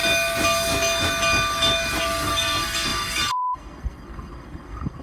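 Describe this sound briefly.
Train running on its rails with steady high-pitched squealing over a rumbling noise.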